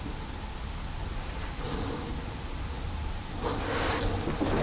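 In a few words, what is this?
hands on cards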